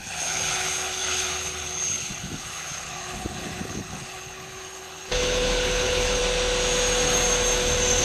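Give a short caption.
Electric radio-controlled model aircraft buzzing at a distance, its pitch wavering as it flies.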